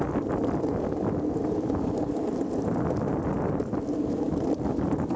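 Longboard wheels rolling over rough, cracked asphalt: a steady, even rumble with occasional light clicks.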